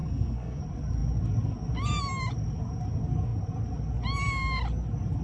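A cat meowing twice, once about one and a half seconds in and again about a second and a half later. Each meow is a short call that holds its pitch and dips at the end, over a steady low rumble.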